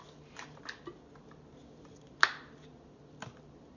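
Plastic ketchup squeeze bottle being picked up and handled, with a few light clicks and one sharp snap about two and a half seconds in as its flip-top cap is opened.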